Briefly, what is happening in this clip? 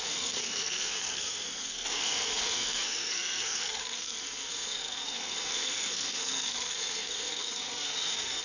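A radio-controlled car's electric motor whines and its tyres slide on a concrete floor, the whine wavering up and down with the throttle.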